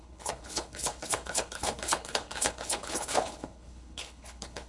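Deck of tarot or oracle cards being shuffled by hand: a quick run of light card slaps and flicks for about three seconds, then a few more after a short pause.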